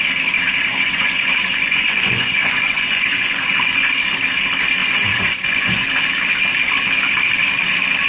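Hot cooking oil sizzling steadily in a frying pan, with a fine crackle, as food fries.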